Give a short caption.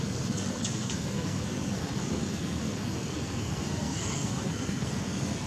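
Steady outdoor rumble and hiss at an even level.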